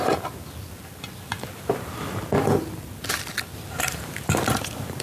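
Hands handling a small round tin and paper: scattered sharp clicks and taps, growing into paper rustling near the end.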